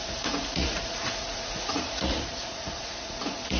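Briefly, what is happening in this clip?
Slide-hammer dent puller on a car's steel door panel.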